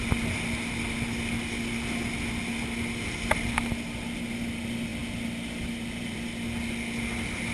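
Towing motorboat's engine running steadily at speed, with rushing wake water and wind on the microphone. A couple of short sharp knocks come about three seconds in.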